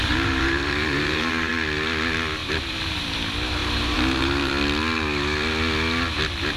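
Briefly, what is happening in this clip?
Yamaha YFZ450 quad's single-cylinder four-stroke engine under hard riding on a dirt track, its pitch climbing and dropping again and again as the throttle is worked, with wind rushing over the microphone.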